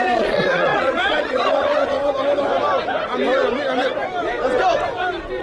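A crowd of spectators talking and shouting over one another, with several voices at once and no single voice standing out.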